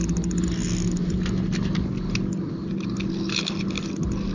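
Light clicking and rattling, with two sharper clicks a little past halfway, over a steady low hum.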